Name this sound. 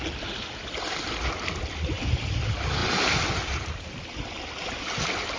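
waves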